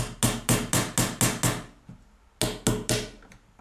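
Homemade plywood cajon tapped in a run of sharp strikes: about seven quick ones, a pause, then three more. The front-panel screw has just been loosened to adjust the snare sound, and the taps test how it now sounds.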